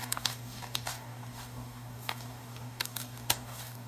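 Green slime with lotion worked into it being squeezed and pulled apart by hand, giving scattered faint sticky clicks and pops, the sharpest about three and a half seconds in. A steady low hum runs underneath.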